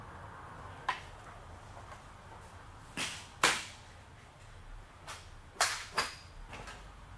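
About six sharp clicks and knocks at irregular intervals, over a faint steady low hum. The loudest come about three and a half and five and a half seconds in.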